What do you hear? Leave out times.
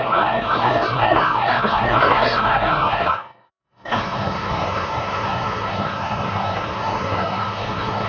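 Emergency vehicle siren in a fast yelp.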